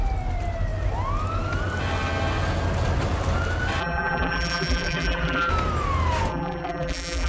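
Fire engine siren wailing: its pitch slides slowly down, climbs and holds high, then falls away again, over the low rumble of the fire trucks' engines. A short burst of hiss comes near the end.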